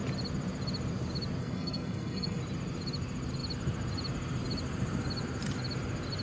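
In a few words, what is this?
crossing bell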